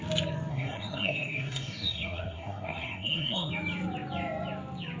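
Birds chirping over and over in quick, short, falling chirps, with a few light clinks of a spoon against a stone mortar as greens are stirred into sambal.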